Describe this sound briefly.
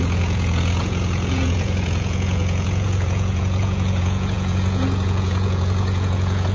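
Heavy earthmoving machine's engine, such as a bulldozer's, running steadily, its tone shifting slightly a few times.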